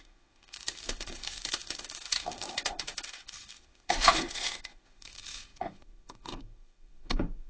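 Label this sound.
coffee grinder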